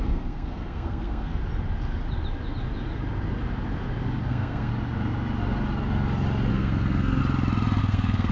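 Motorcycle engine running steadily over road rumble, its low hum growing stronger over the last few seconds.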